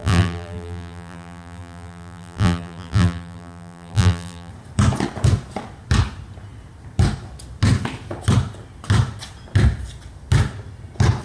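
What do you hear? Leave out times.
A basketball bouncing on a concrete driveway as it is dribbled.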